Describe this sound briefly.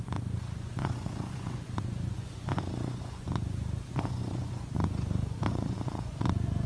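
Tabby cat purring steadily close up.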